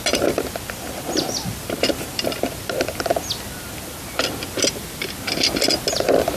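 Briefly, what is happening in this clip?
Two pairs of multi-grips working the plastic nut and body of a polyethylene compression fitting: irregular clicks, creaks and scrapes as the jaws grip, turn and re-grip to tighten the nut up toward the body's flange.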